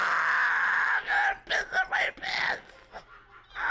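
Men laughing uncontrollably: a long, high, breathy laugh held for about a second, then a string of short bursts of laughter.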